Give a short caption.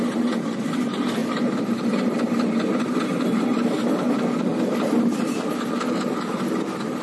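Passenger train running along the line, heard from an open coach door: a steady rumble of wheels on rails and rushing air.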